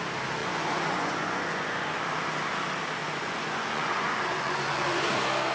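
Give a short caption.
Road traffic: steady vehicle noise, swelling several times as cars pass.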